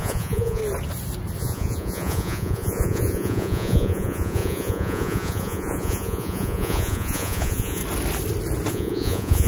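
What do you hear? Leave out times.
Outdoor wind rumbling on the microphone, mixed with the soft rustle of footsteps through long grass.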